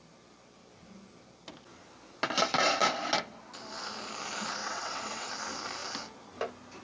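A quick burst of loud clattering knocks about two and a half seconds in, then a steady spraying hiss for about two and a half seconds as whipped cream is dispensed from an aerosol can.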